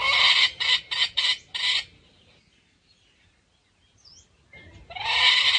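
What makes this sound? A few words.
junglefowl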